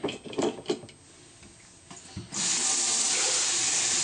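A few light clicks and knocks of handling at the sink. Then, about two and a half seconds in, a kitchen faucet is turned on and water runs steadily into a plastic cup.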